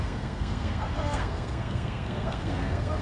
五華公園, Sanchong Dist., New Taipei City - In the park
in the Park, Woman, Birds singing, Traffic Sound
Rode NT4+Zoom H4n
Sanchong District, New Taipei City, Taiwan, 15 March 2012